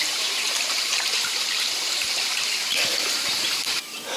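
Small stream running steadily, a faint even rush of water, with two sharp clicks about three and four seconds in; the rush drops away near the end.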